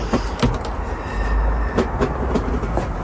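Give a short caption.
Irregular light clicks and taps of small plastic model-kit parts and tools being handled and pressed into place on a scale model lorry.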